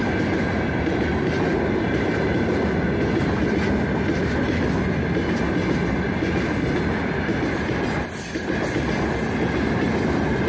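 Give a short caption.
Freight train of open gondola wagons rolling past close by.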